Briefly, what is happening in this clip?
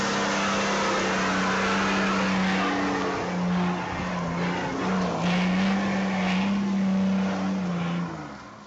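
A four-wheel drive's engine ticks over quietly.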